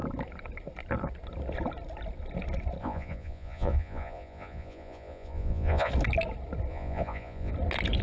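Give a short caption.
Muffled underwater sound from a camera in a waterproof housing: low rumble of water moving around the case.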